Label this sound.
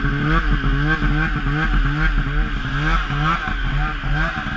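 snowmobile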